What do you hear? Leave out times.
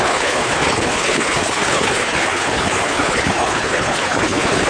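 Small sea waves breaking and washing over a sandy beach, a steady surf wash, with wind buffeting the microphone.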